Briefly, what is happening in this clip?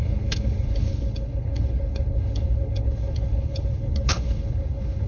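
Car running at low speed, with a steady low rumble and an even hum.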